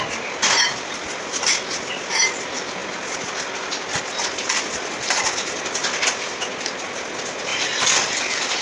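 Steel trowel scraping and patting a bed of sand-cement mortar on a stair step: a series of short, irregularly spaced scrapes and taps.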